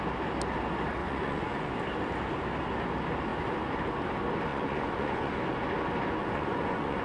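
Diesel locomotive engine running steadily at a station, an even, unchanging low engine noise.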